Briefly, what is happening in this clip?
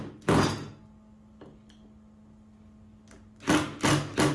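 Cordless drill driving a screw into a wooden board in short pulses of the trigger.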